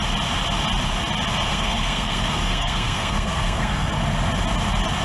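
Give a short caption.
Motorcycle running steadily at road speed, with wind rushing over the helmet or bike-mounted camera's microphone. The sound stays constant throughout.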